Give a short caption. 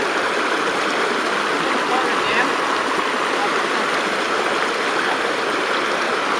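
Small creek water running over rocks and a fallen-log jam in a little cascade, a steady rush of water.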